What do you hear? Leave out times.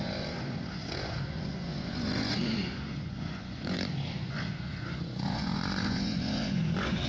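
Several motocross dirt bikes revving around a track, their engine notes rising and falling and overlapping one another.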